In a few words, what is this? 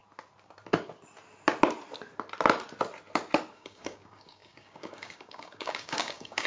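cardboard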